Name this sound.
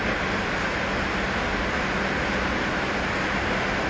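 machinery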